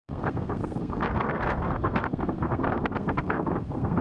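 Wind buffeting the microphone: a loud, gusty rumble that surges and eases continuously.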